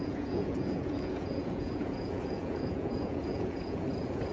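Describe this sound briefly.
Outdoor ambience.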